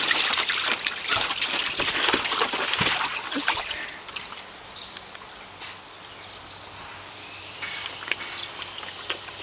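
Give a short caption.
A puppy splashing and pawing in shallow water in a plastic kiddy pool: dense splashes and drips.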